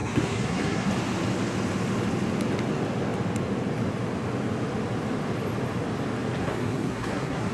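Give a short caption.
Steady outdoor wash of road traffic noise, even and without distinct events.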